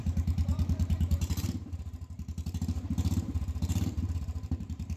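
Royal Enfield Classic 350's single-cylinder engine running through a bare free-flow C-bend header pipe with no silencer fitted: a fast, even thump of open exhaust pulses. There are short throttle blips about one and a half seconds in and again around three and four seconds in.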